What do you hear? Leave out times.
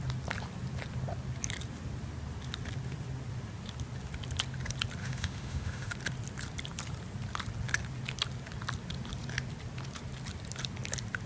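A puppy chewing a raw baby carrot: irregular sharp crunches and clicks of teeth biting into the carrot.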